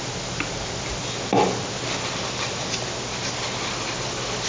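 Light handling ticks from a paper shop towel being rubbed over a small wooden box, with one sharp knock about one and a half seconds in, over a low steady hum.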